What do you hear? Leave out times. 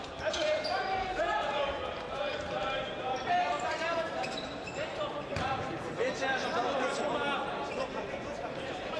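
A futsal ball being kicked and bouncing on a sports-hall floor, with sharp knocks echoing in the large hall. Players' shouts run throughout.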